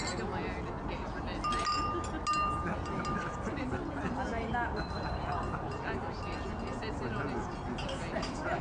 Oxford, UK - outside restaurant, ambience
ambience outside of a restaurant near river Thames, at a sunny Saturday afternoon in early spring
(Sony PCM D50)